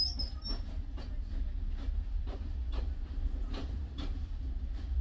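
Train running along the track: a steady low rumble with the clickety-clack of wheels over rail joints every half second or so, and a brief high squeal right at the start.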